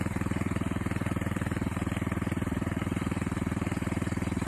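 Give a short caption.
Walk-behind tractor's small petrol engine running steadily at working speed while it pulls its lug wheels and tines through the soil between rows.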